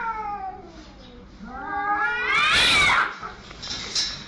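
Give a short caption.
Cats caterwauling in a fight.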